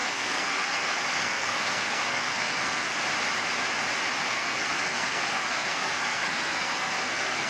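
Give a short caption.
Heavy rainstorm pouring down on trees and roofs: a steady, dense hiss that does not let up.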